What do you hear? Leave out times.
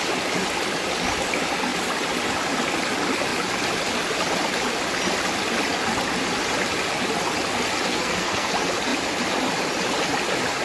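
Shallow, rocky stream running, a steady rush of water.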